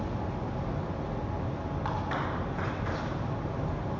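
Table tennis ball bouncing three or four times, about half a second apart, over a steady low hall hum.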